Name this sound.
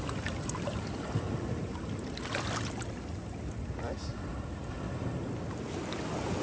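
sea waves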